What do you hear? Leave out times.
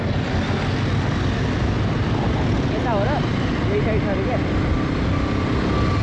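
Wind rushing over the microphone and road and engine noise from riding on a motorbike through traffic.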